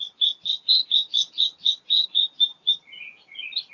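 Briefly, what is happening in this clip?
A songbird singing: a fast run of about a dozen quick, even high notes.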